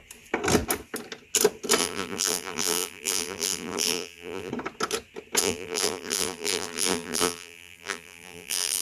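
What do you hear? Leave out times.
Light, irregular metallic clicking, often in quick runs, as a door striker bolt with its bushing is turned into a car's door pillar, over a faint steady hum.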